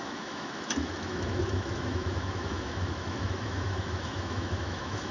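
Atwood RV furnace's blower running with a steady whoosh; about half a second in, a click and a quick run of spark-igniter ticks, then the burner lights with a low rumble that keeps going.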